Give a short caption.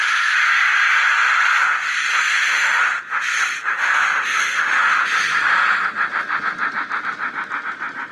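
Recorded steam-locomotive sounds from a Loksound 5 micro DCC sound decoder playing through a small sugarcube speaker in a Bachmann Thomas the Tank Engine model: a faint steady hiss.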